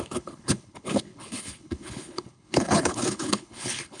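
Knife blade slitting the packing tape and cardboard of a shipping box: a run of irregular scraping, cutting strokes, with a louder stretch about three seconds in.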